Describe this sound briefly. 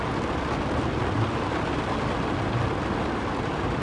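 Heavy rain drumming steadily on a car's roof and windshield, heard from inside the cabin, with a faint low rumble of the car beneath.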